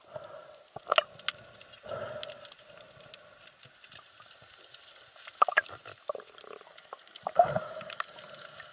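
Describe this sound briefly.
Underwater sound picked up by a diver's camera: a steady faint hiss and hum of water with scattered short knocks and clicks from the spearfishing gear.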